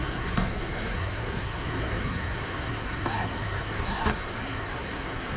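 Steady hiss of a computer recording microphone with a faint steady whine, broken by three short clicks: one about half a second in and two more past the middle.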